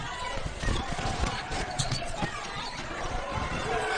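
Game sound from a basketball court in an arena: a basketball bouncing and knocking on the hardwood floor amid the chatter of crowd voices.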